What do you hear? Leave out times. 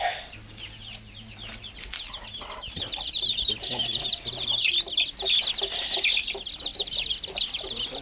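Chickens clucking.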